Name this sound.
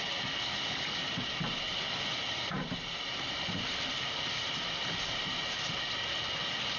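water tap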